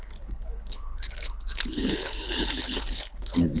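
Small cardboard gift box being handled and pried at with a pen: scattered taps, scrapes and crinkles.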